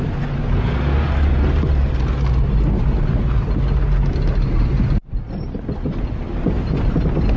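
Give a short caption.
SUV engine running at low speed while its tyres crunch and rumble over a rocky dirt track, with wind buffeting the microphone held out of the window.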